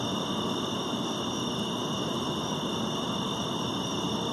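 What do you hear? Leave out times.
Steady outdoor night noise: a constant whirring hiss.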